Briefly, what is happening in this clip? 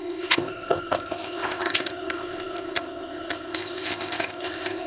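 A steady hum, one even pitch with overtones above it.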